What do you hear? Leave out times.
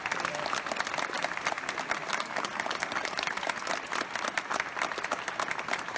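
Audience applauding, a dense, steady patter of hand claps.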